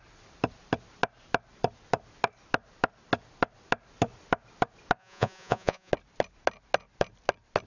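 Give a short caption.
Wooden pestle pounding dried spices and garlic in a mortar.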